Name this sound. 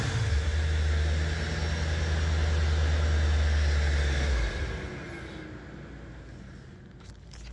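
car engine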